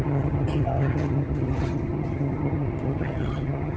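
Passenger train running between stations, heard from inside the carriage by the doors: a steady low rumble with a few faint clicks.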